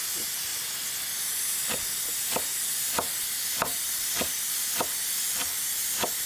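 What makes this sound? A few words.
pressure cooker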